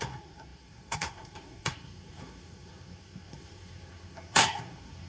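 Metal grill plate of a Coleman RoadTrip Party grill being fitted onto the grill bowl: a few light metallic clinks, then one louder ringing clank near the end, over a steady low hum.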